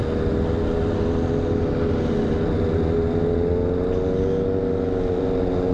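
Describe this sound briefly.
Motorcycle engines run steadily at a stop.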